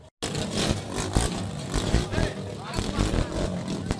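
After a brief dropout about a third of a second in, a car's engine running as it passes close by, amid the voices of a crowd.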